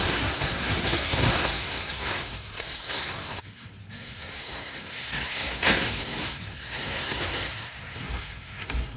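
Dry chopped straw rustling and crunching as it is scooped by hand into a woven plastic sack, along with the sack's crinkling. It comes in uneven surges, with a brief lull about three seconds in.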